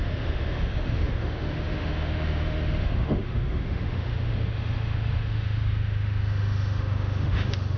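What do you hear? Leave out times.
Motorcycle engine running steadily at low speed as the bike rides along, its low hum under a hiss of wind and road noise.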